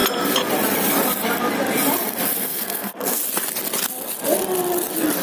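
Restaurant background noise: faint voices under a clatter of crockery and cutlery, with small clicks and clinks.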